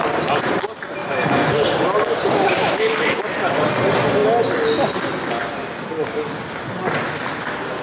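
A table tennis ball clicking off the bats and table, with a few sharp hits about half a second in and more near the end. In between, voices carry through the large hall and a few short high squeaks are heard.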